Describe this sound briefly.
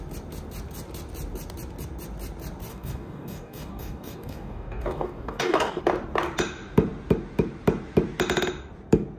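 Hand hammer striking red-hot steel wire rope on an anvil.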